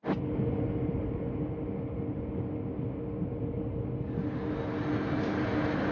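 Axelson engine lathe running, a steady machine whir with two steady tones from its gear train. It starts abruptly just after the beginning and gets louder and brighter about four seconds in.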